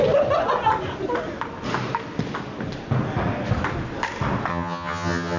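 Table tennis ball clicking off paddles and the table in a rally: sharp, irregular clicks several times a second, starting about half a second in. Voices and laughter at the start.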